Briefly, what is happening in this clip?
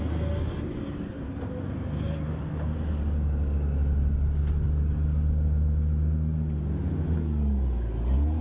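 Heavy diesel engines of Hydrema 922C articulated dump trucks and a Komatsu crawler excavator running steadily under load.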